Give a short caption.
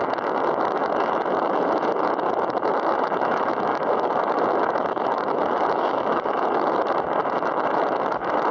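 Steady rushing noise of wind on the microphone over choppy open water, with no breaks.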